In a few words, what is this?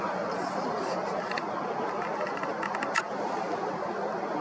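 camera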